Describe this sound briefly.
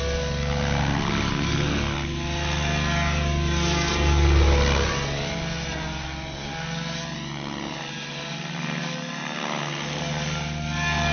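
Electric Goblin 630 RC helicopter flying freestyle with its rotor head at 2,000 rpm: the whine of rotor and motor rises and falls in pitch as it swoops through passes and manoeuvres.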